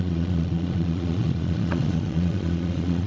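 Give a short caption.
Airliner's turbofan engines and airflow running steadily, heard inside the passenger cabin during the climb after takeoff: an even, low rumble.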